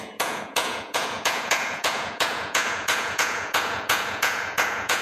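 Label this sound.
hammer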